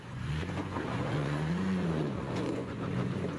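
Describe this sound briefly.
Four-wheel-drive vehicle's engine revving up and down over and over as it climbs a steep dirt track.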